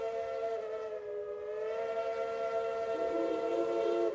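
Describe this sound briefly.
Steam locomotive whistle blowing one long held blast, several tones sounding together as a chord.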